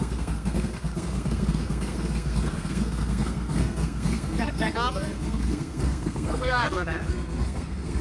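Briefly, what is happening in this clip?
551 hp Skip White stroker small-block Chevrolet V8 running steadily at a low, quiet speed, with the clatter of its rockers and pushrods audible.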